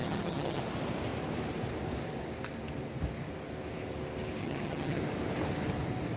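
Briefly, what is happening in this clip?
Sea surf breaking and washing over shoreline rocks, with wind buffeting the microphone. The wash swells in surges.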